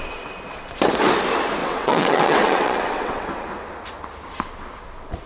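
Tennis racket strikes on the ball, two sharp hits about a second apart, each ringing out in the echo of an indoor tennis hall, followed by lighter ball bounces and shoe taps on the court.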